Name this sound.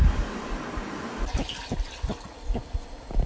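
pouring liquid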